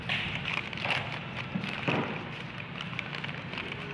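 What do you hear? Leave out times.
Paper crinkling and rustling in several short bursts as a folded sheet is unfolded and smoothed by hand, over a steady low hum.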